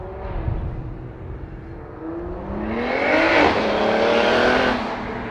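Single-turbo BMW 335i straight-six (N54) with a 3.5-inch single exhaust, running with a low rumble at first as it approaches, then accelerating hard about two seconds in. The note climbs, drops at a quick upshift, and climbs again before easing off near the end.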